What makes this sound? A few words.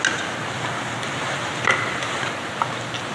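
handling noise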